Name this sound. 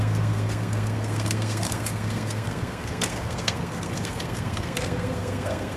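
packets and cans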